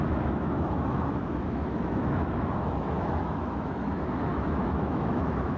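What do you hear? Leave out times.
Steady road-traffic noise, an even rush of passing vehicles with no single event standing out.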